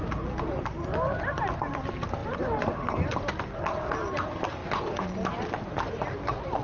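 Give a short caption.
Two walking horses' hooves clip-clopping on the paved road.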